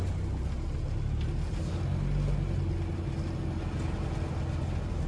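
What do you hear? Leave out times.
Alexander Dennis Enviro400 MMC hybrid double-decker bus under way, heard from inside.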